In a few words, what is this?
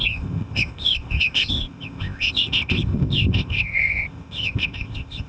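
chicken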